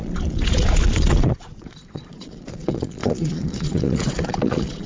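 A hooked kahawai being brought aboard a fishing kayak: a loud rush of water and handling noise that cuts off suddenly about one and a half seconds in, then irregular knocks and taps against the hull.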